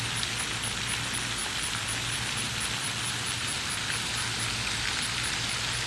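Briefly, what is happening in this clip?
Steady outdoor background noise: a low, even hum under a hiss, with a faint, rapid, high-pitched ticking throughout. No bird calls stand out.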